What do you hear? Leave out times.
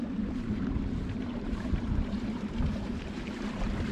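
Small meadow stream trickling and babbling over grass and stones, with wind gusting on the microphone and a steady low hum underneath.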